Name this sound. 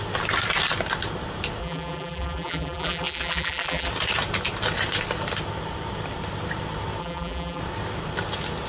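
plastic packet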